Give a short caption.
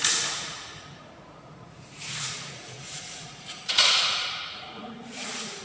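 Wooden set square and ruler knocking and sliding against a blackboard.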